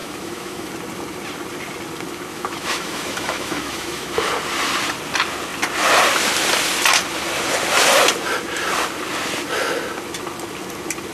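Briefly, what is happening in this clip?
Wood stove fire hissing and crackling.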